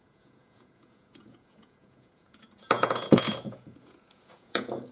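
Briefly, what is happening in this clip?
Parts of an old ignition coil and key switch assembly being handled and set down on a wooden workbench: scattered knocks, light taps and metal clinks.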